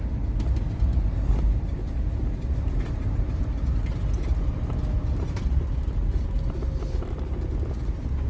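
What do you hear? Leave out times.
Truck engine running and road noise heard inside the cab while driving slowly, a steady low rumble.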